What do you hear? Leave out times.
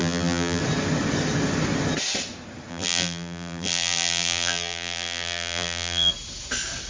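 Hunter Road Force wheel balancer spinning a wheel and tire with its load roller pressed against the tread to measure road force.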